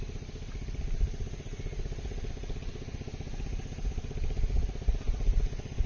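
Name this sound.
wind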